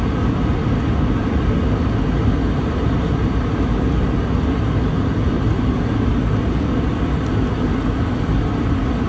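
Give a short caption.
Cabin noise of a Boeing 717-200 rolling out on the runway after landing: a steady low rumble of wheels, airflow and the rear-mounted engines.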